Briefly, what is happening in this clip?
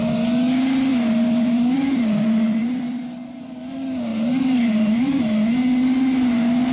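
FPV racing drone's motors and propellers whining, the pitch rising and falling constantly with throttle.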